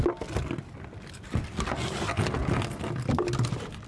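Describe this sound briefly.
Handling noise: irregular clicks, knocks and crinkles as long metal tongs and a plastic water bottle tied to a cord are worked over a plastic boat deck.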